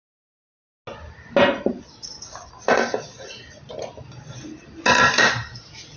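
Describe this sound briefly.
Sharp knocks and clinks of a wooden mortar and pestle and a china plate handled on a glass tabletop: four hits.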